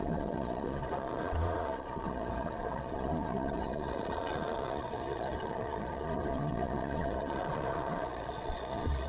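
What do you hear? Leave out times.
Scuba diver breathing through a regulator underwater, heard through the camera's housing.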